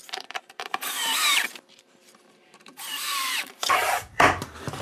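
Cordless drill driving screws into a half-inch plywood floor: two short runs of about a second each, one about a second in and one near three seconds in, the motor's pitch falling during each. Clicks and knocks of handling come between and after, with one sharp knock near the end.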